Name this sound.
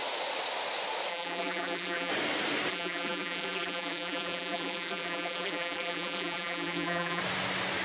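stream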